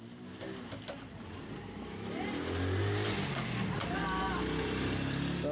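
A motor vehicle engine accelerating: a swelling engine noise that rises in pitch over a few seconds, then levels off.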